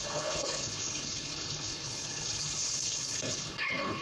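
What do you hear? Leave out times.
Sliced onion frying in hot oil in a stainless steel pot, sizzling steadily while it browns, with a steel ladle stirring and scraping against the pot in many short clinks.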